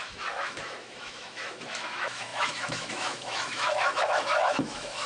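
Spatula stirring and scraping a thick flour roux in a nonstick skillet: irregular scraping strokes, busiest in the second half.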